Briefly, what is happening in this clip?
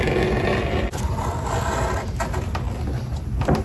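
Knife blade drawn through thick leather hide in slicing strokes, a faint scraping, with a few light clicks.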